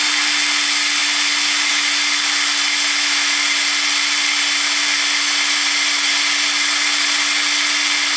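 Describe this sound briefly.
Cordless drill running at a steady speed, spinning a metal 3D-printer hot-end tube in its chuck while fine-grit sandpaper is pressed against it to smooth down burrs.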